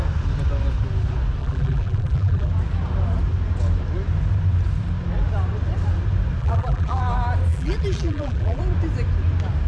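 Steady low outdoor rumble, with faint voices of people talking, clearest about two-thirds of the way in.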